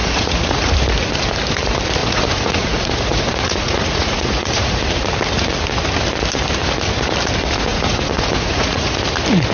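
Rain falling on a plastic tarp shelter overhead: a steady hiss with many sharp, irregular drop clicks.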